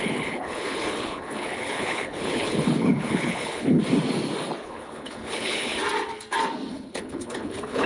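Steady rushing noise. In the last few seconds come rustles and sharp knocks as the phone is handled and moved.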